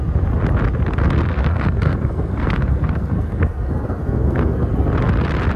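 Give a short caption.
Heavy wind buffeting the microphone of a scooter moving along a road, with the vehicle's running noise underneath.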